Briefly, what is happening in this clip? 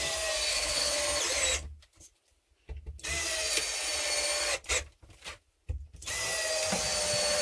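Power drill driving screws into wooden wall boards.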